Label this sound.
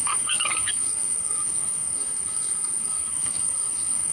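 bulbul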